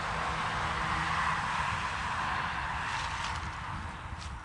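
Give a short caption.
OMPHOBBY M2 V2 micro electric RC helicopter in flight in idle up two, its tail motor reversed to quiet the tail. Its motors give a steady whine, and the rotor whoosh swells and fades as it manoeuvres.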